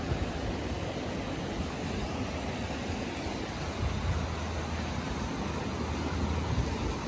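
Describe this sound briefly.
Steady rush of a small waterfall and rocky creek, with an uneven low rumble on the microphone underneath.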